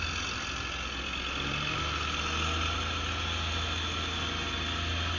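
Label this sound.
drone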